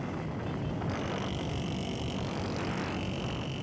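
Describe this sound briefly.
Motorcycle engine running at road speed, around 100 km/h, heard from the rider's seat under heavy wind rush over the microphone. The engine note rises and falls with the throttle.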